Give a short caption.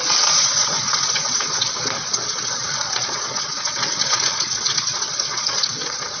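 Mutton keema vadas deep-frying in hot oil.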